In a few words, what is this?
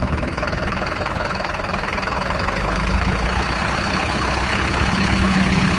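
truck engine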